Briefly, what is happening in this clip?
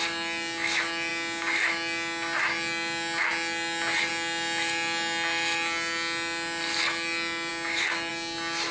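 Electric hair clipper running with a steady hum as it is worked clipper-over-comb through short hair.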